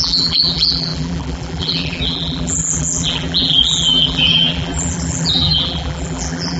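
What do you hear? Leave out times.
Songbirds chirping and singing in quick, short phrases that overlap and follow one another throughout, over a faint steady low hum.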